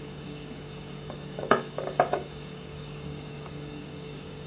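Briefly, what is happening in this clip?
Sanrenmu GB-704 folding knife being worked by hand, its steel blade snapping open and shut in about a dozen sharp metallic clicks spread irregularly.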